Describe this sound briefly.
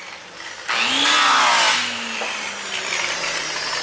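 Large angle grinder running a polishing pad against an aluminum driveshaft, its high motor whine sagging and recovering in pitch as the pad is pressed into the metal.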